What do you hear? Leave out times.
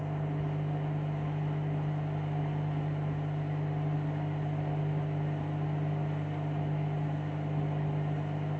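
Front-loading washing machine's drum motor running as the spin starts: a steady low hum with a few steady higher tones over the sound of the turning drum.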